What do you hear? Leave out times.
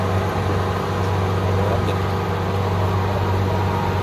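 Kubota DC60 combine harvester's diesel engine running as it travels along a concrete lane.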